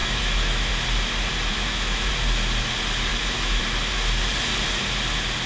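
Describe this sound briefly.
Steady rushing of a FlowRider wave machine's pumped sheet of water streaming up the wave surface, a dense continuous noise with a deep low rumble beneath.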